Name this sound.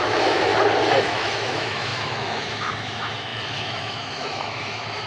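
lure motor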